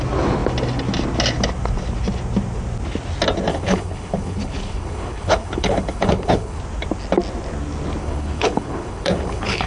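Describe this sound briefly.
Small metal hand tools clicking and clinking against the brass service valves and fittings of a mini split condenser, in scattered sharp taps.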